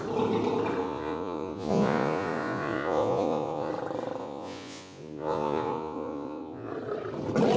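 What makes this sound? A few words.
lion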